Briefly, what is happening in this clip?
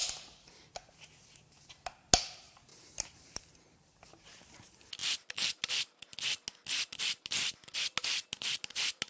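Hand ratchet with an extension and socket loosening the cam housing bolts on a Chevrolet Cruze 2.0L LUZ turbo diesel head.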